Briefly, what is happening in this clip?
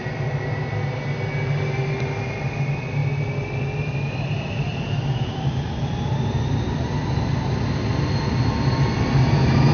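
Airbus A319 jet engines spooling up for takeoff.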